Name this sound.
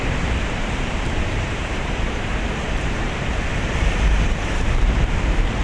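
rain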